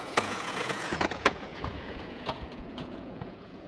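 Skateboard wheels rolling on asphalt, then a string of sharp knocks and clatters as the board and the skater hit the ground, the loudest about one and a half seconds in. The rolling noise fades away afterwards.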